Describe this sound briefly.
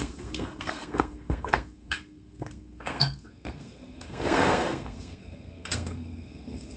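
Plastic casing of a CRT monitor being handled and pushed into place: scattered clicks and knocks.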